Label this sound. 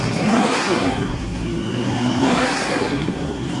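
car engine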